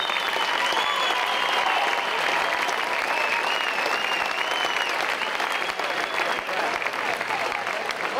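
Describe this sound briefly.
A large audience applauding steadily.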